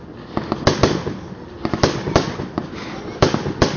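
Aerial fireworks bursting: about eight sharp bangs at uneven intervals, some in quick pairs, with a steady haze of sound between them.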